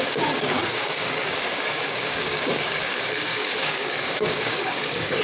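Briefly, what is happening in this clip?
Chicken karahi sizzling and bubbling in a metal pot while a metal ladle stirs and scrapes through it. There is a steady frying hiss.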